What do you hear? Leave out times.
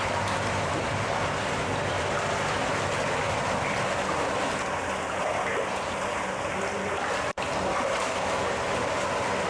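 Water splashing and churning as a dense crowd of koi thrash at the surface, a steady wash with irregular louder splashes.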